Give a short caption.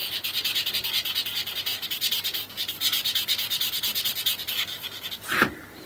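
Felt tip of a black whiteboard marker rubbing back and forth on paper while filling in shading.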